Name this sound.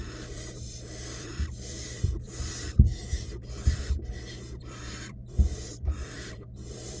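barn owl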